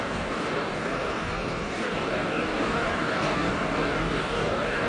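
City bus driving slowly past close by, a steady engine and road noise that grows a little louder about halfway, over the general hubbub of a busy street.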